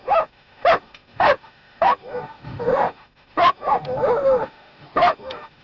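German Shepherd barking excitedly at a live crab on the deck: a string of short, sharp barks, roughly one every half second, broken about four seconds in by a longer, wavering, high-pitched yelping cry.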